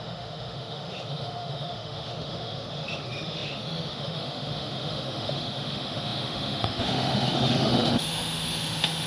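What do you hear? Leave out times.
Diesel engines running steadily, growing louder as a Tata tipper truck approaches along a gravel road.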